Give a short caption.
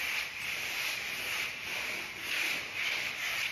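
A paintbrush stroked back and forth over moulding strips laid on the floor.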